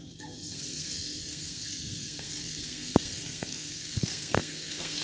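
Chopped onions sizzling in hot oil in a stainless steel pan: a steady hiss that starts about half a second in as they hit the oil, with a few sharp clicks in the second half.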